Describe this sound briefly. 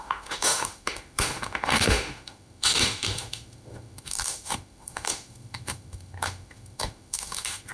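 Soft slime being scooped out of a plastic compartment tray and pressed into a glass bowl: irregular squishing and crackling with sharp clicks and taps of plastic.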